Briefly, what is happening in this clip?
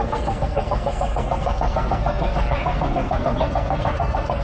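A cicada calling.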